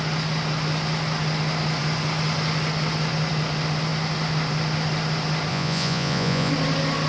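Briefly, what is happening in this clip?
Heavy truck's engine running with a steady low drone, heard from inside the cab.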